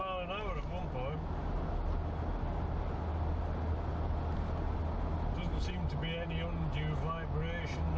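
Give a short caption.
Steady low drone of a Land Rover Discovery 2 at cruising speed, engine and tyre noise heard from inside the cabin. Short stretches of a voice or pitched sound come and go over it.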